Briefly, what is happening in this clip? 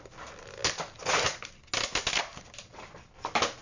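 Clear plastic toy packaging and its cardboard backing being pried, twisted and pulled apart by hand: irregular crackles and sharp snaps, with a few louder bursts of crinkling. The packs are tightly sealed and hard to open.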